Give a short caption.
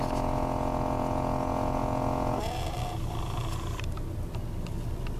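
Car engine idling, heard from inside the cabin, cut into several short pieces with brief gaps.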